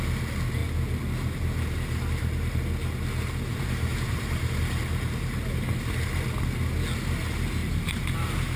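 Old motor lifeboat's inboard engine running steadily with a low hum, under gusts of wind on the microphone. A single sharp click sounds near the end.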